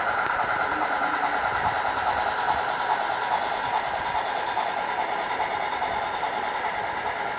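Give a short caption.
HOn3 model train, a Blackstone C-19 narrow-gauge steam locomotive pulling freight cars and a combine, running along the track with a steady running noise.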